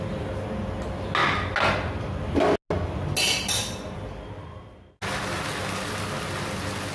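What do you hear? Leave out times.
Five sharp metal clanks of a steel ladle and vessel against an iron dosa tawa, each ringing briefly. After a short break comes a steady sizzle of thin wheat dosa batter on the hot tawa as it is spread with the ladle.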